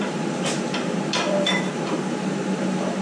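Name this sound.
metal brace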